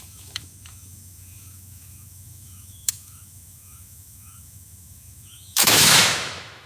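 Handmade flintlock muzzleloading rifle fired about five and a half seconds in. A short crack comes a split second before a loud muzzle blast, which rings out and fades over about a second. The priming and main charge ignite on the first try.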